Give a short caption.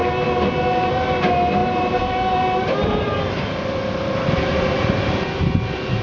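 Self-propelled heavy-load transport trolley, laden, driving slowly with a steady mechanical whine of several tones held together.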